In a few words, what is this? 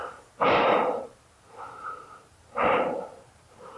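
breathing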